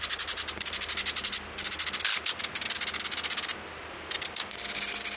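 Rapid back-and-forth rubbing strokes on a board surface, about ten a second, as in hand sanding or scuffing, with brief pauses. The strokes turn fainter after about four seconds.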